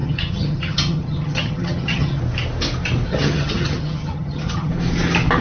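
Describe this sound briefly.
Two people eating by hand: wet chewing and smacking, and fingers squishing rice and curry against steel plates, a steady run of small clicks and squelches with a few louder ones. A steady low hum sits underneath.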